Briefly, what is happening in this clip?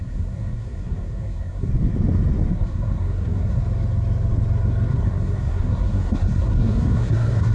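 Diesel-hauled freight train crossing a rail overpass.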